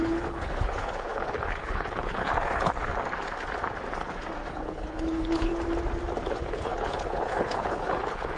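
Electric scooter riding over rough ground: a steady hiss and crackle of tyres and wind with scattered small knocks. A short low steady tone comes three times, about every four seconds.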